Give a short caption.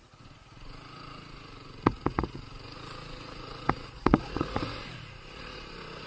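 Motorcycle engine running at low revs, with several sharp clicks and knocks scattered through it.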